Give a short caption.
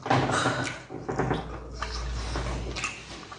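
Wet, sticky mouth sounds of eating starch dipped in slimy okra soup by hand: sucking, lip-smacking and squishing, in several sudden loud bursts with quieter chewing between.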